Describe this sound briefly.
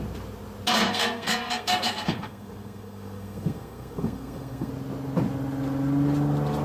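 Honey bees buzzing in the air around open wooden hives, with a few scattered knocks of wooden hive boxes being handled.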